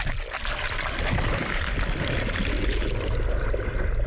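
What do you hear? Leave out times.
Seawater rushing and gurgling over an action camera dunked over the side of a moving fishing boat.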